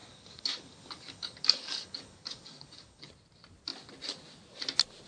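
Plastic LEGO bricks clicking and tapping as hands fit them onto a half-built model, a scatter of small, irregular sharp clicks.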